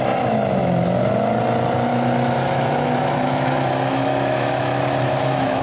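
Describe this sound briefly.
Lifted diesel mud truck's engine held at high revs as it churns through a water-filled mud pit, its pitch wavering up and down with the throttle.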